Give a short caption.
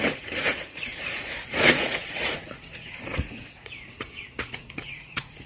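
Machete blade scraping and hacking at the skin of a freshly dug cassava root.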